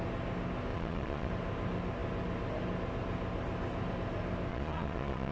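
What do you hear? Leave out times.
Ship's engine-room machinery running steadily and loudly, a dense drone with a few constant hum tones. It comes from the auxiliary plant, such as generators and fans; the main diesel engine itself is stopped with its crankcase doors open for inspection.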